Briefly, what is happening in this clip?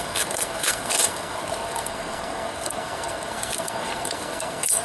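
Knife and ferro rod being handled.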